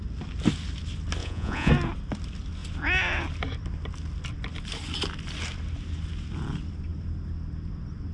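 Orange-and-white cat meowing twice, short calls about one and a half and two and a half seconds in, over a steady low rumble with a few scattered clicks and rustles.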